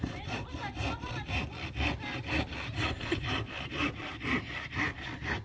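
Hand saw cutting through a wooden board in quick, even back-and-forth strokes, about four to five a second.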